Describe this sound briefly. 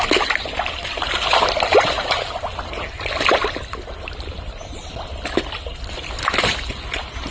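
Hands working through thick, watery pond mud.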